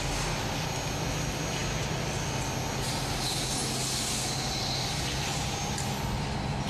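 Stick-on labeling machine running: a steady mechanical hum with a short hiss about halfway through and a few sharp clicks.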